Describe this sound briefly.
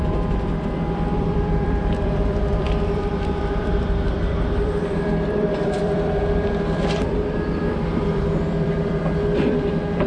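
Takeuchi compact excavator's diesel engine and hydraulics running steadily as it digs, with several short knocks and scrapes of the steel bucket in rocky soil.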